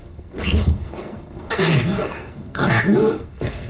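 A woman sobbing in three short, gasping, falling cries about a second apart, with quiet breaths between them.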